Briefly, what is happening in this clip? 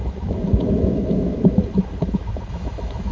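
Muffled underwater noise: irregular low rumbling and gurgling water, with scattered knocks.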